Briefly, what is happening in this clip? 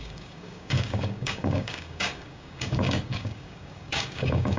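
Green slime packed with foam beads and small coloured bits being squeezed and kneaded by hand, giving irregular soft crackles, clicks and squishes, with a few louder handling bursts.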